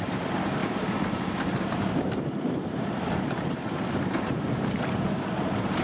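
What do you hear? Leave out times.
Strong wind buffeting the microphone over the steady rush of choppy sea along the hull of a sailing yacht under way.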